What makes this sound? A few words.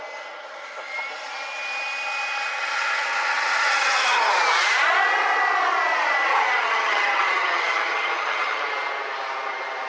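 model jet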